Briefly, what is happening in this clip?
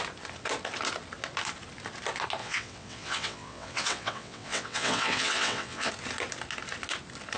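A Doritos Habanero Bites snack bag crinkling and crackling as it is handled and torn open, in many short irregular bursts with sharp snaps.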